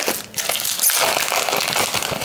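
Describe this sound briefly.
Foil trading-card pack wrapper crinkling and crackling as it is handled, a dense run of small sharp crackles.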